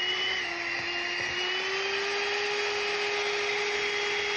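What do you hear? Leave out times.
Electric hand mixer beating a thick cream cheese, cheese and shredded brisket filling: the motor's whine wavers in pitch under the load.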